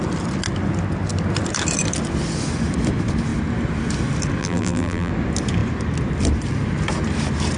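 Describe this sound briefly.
A vehicle engine running steadily with a low rumble, with keys jangling and a few sharp clicks scattered through it.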